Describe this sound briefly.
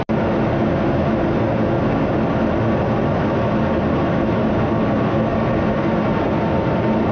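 Steady jet noise heard inside the cockpit of a KAI T-50B jet trainer in flight.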